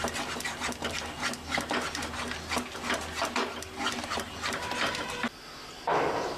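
A wooden spatula scrapes and taps around a nonstick pan in quick, irregular strokes, stirring thick white sauce to keep it free of lumps. The stirring stops near the end, followed by a brief rustle.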